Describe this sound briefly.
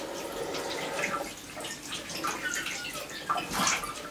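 Water running and splashing at a sink as grapes are washed.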